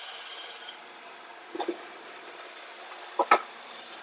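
Shopsmith conical sanding disc spinning, with the steady hiss of a steel jointer knife's bevel grinding on the abrasive that fades about a second in as the pass ends. Then a couple of sharp knocks from the metal sharpening jig being handled, the loudest about three and a half seconds in, and a short bright metallic clink near the end.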